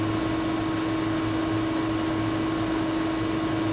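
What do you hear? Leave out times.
Steady mechanical hum with a constant droning tone, unchanging throughout.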